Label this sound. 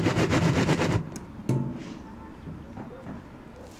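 straw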